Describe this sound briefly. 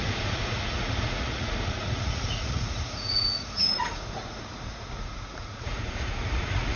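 EN57 electric multiple unit trains at a station. It starts fairly quiet.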